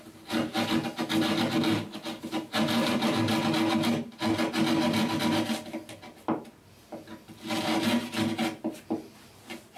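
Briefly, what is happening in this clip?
A Sawzall (reciprocating-saw) blade held in the hand sawing through drywall, in runs of quick back-and-forth strokes with short pauses between them.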